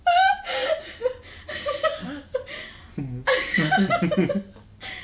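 A woman laughing in several bursts, fading out near the end.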